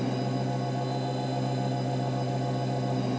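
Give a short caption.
Mini lathe running steadily under power, a constant motor and gear hum with a whine above it, as the cutting tool puts a chamfer on the inner edge of a bored ring.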